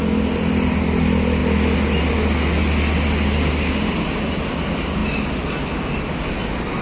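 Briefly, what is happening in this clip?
Busy road traffic: heavy diesel container trucks and motorcycles passing close by in a steady stream.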